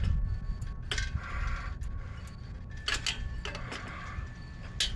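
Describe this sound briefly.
Scattered sharp metal clicks and clinks of pliers working on a tricycle's rear wheel hub, trying to loosen a stuck nut that keeps turning.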